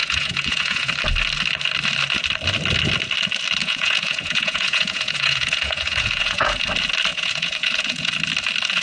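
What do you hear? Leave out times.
Underwater crackle typical of snapping shrimp: a steady, dense field of tiny clicks heard through a submerged camera, with a few dull low thumps along the way.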